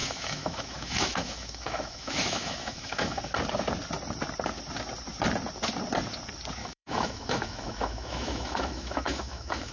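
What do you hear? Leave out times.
Scattered sharp clicks and snaps at irregular spacing, with a rustling hiss between them.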